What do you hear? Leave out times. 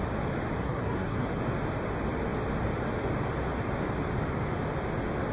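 Steady rushing background noise of an indoor hall, even throughout.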